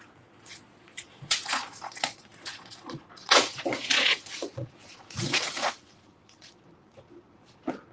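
Packaging being handled and opened: a cardboard game box and its contents' wrapping rustling and crinkling in several short bursts, loudest about three and a half seconds in.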